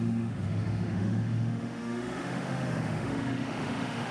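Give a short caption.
Turbodiesel pickup truck engine running as the truck drives along, heard through an open cab window.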